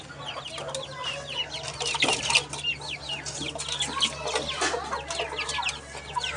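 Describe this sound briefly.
Many chicks peeping constantly in short, high, falling chirps, with some lower clucking from the hens, over a steady low hum.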